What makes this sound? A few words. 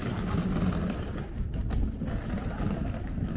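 vehicle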